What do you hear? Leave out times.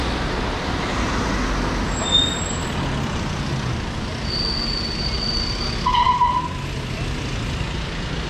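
City street traffic: cars passing in a steady rumble.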